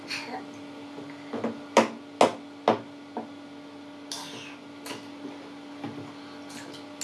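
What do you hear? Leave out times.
Wooden spoon knocking against a plastic cup and bath tub in irregular taps, with splashes of shallow bath water, over a steady low hum.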